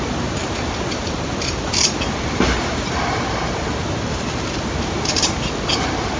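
Scissors snipping cotton fabric, trimming corners close to a seam: a few faint, short cuts spread out with pauses between them.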